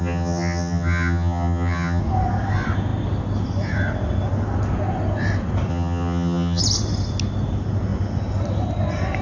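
Crows cawing, a quick series of short calls in the first half and a few more later, over a steady low hum.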